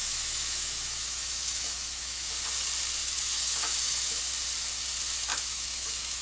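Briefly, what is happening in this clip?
Green peas, onion, garlic, chillies and chopped coriander leaves sizzling steadily in oil in a frying pan as they are stirred with a spatula, with a handful of short scrapes of the spatula against the pan.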